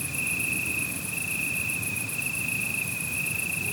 SBG, Camí de Rocanegre - Noche
Paisaje nocturno donde los insectos son los protagonistas con sus incesantes altas frecuencias. Tráfico ocasional desde la cercana carretera de Vic, aullidos de algunos perros solitarios y las siempre puntuales campanadas del reloj.
St Bartomeu del Grau, Spain, 11 August 2011